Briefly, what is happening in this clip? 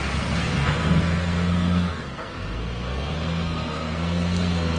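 Side-tipping wagons of a ballast train unloading.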